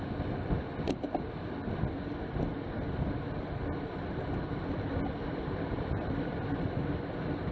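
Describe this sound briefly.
Steady rush of wind and road noise on a bike-mounted camera on a racing bicycle at about 25 mph.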